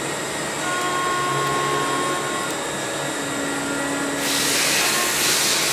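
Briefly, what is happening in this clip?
Machine-shop background noise.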